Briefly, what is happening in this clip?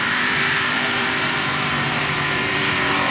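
Mega trucks on oversized tires racing through dirt and mud at full throttle. Their engines are revving hard, the pitch climbing and dropping again and again as each truck accelerates and lifts off.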